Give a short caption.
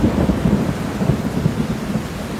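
Steady rain with rolling thunder.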